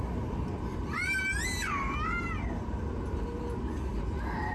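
Steady low rumble of a Boeing 737 MAX 8's passenger cabin, with a small child giving a high, swooping scream about a second in that lasts over a second, and a shorter, fainter cry near the end.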